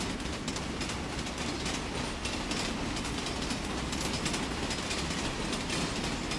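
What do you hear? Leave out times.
A train rolling past with a continuous low rumble and rapid clatter of wheels over the rails.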